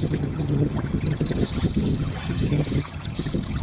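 Wind buffeting the microphone, with stretches of high whirring from a fishing reel being wound in as a lure is retrieved; the whirring stops and starts.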